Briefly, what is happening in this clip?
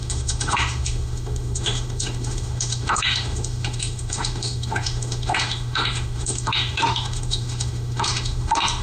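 Water dripping slowly into a cooking pot in a sink.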